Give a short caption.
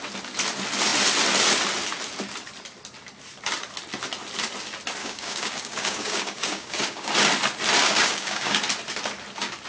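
Wrapping paper crinkling and rustling in irregular bursts as a dog roots and rolls in it.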